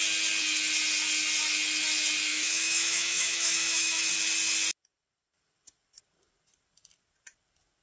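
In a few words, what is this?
power tool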